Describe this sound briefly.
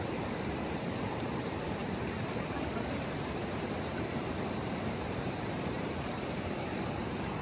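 Steady rushing of a river's flowing water, an even noise that does not change.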